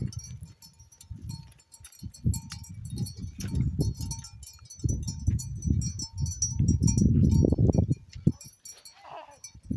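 A goat herd on the move: one goat bleats about nine seconds in, over a faint high tinkling of small herd bells. Gusts of wind on the microphone make the loudest, low rumbling sound.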